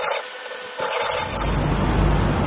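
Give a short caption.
Flat hand file stroking across the edge of a metal strip held in a bench vise.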